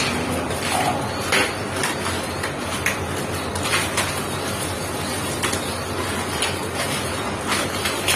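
Plastic wrapping crinkling and a cardboard box rustling as small parts are handled and unpacked, in short, scattered rustles and clicks; the sharpest comes about a second in.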